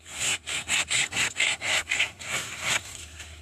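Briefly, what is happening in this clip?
Hand pruning saw cutting through a fig tree branch.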